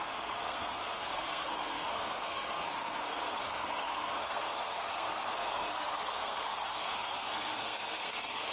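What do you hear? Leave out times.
River water rushing over a weir and through rapids: a steady, even rush of whitewater.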